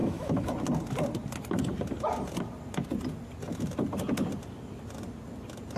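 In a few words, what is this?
dog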